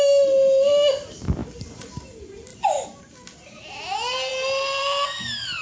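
Toddler crying in a tantrum: a long, held wail that breaks off about a second in, a short cry near the middle, then another wail that rises and holds until the end.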